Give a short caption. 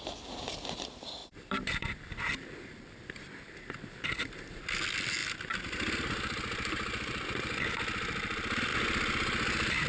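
Knocks and scrapes as a snow bike is handled in deep snow.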